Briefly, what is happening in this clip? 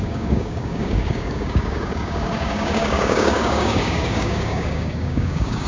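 Steady road and wind rumble from a moving car.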